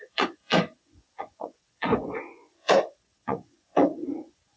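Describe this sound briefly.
Light, irregular plastic clicks and taps, about ten in all, as a handheld voltage tester is knocked against circuit breakers in an open breaker panel.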